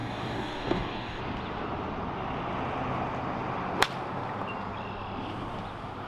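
A golf ball struck once with a 9-iron, a single sharp click about four seconds in, over steady outdoor background noise.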